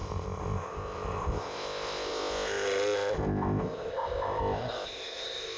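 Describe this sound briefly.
Old two-stroke moped engine running on the move, its pitch sinking and climbing again several times.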